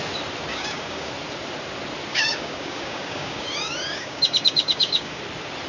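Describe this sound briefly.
Ocean waves washing steadily onto a rocky shore.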